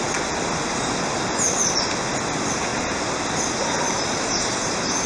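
Steady outdoor background noise with a few faint, high bird chirps now and then, and a light click about half a second in.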